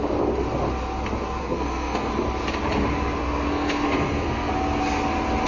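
Diesel engine of a DB class 362 shunting locomotive running slowly at low revs close by, a steady low drone. About one and a half seconds in, a steady higher whine joins it, with a few light clicks.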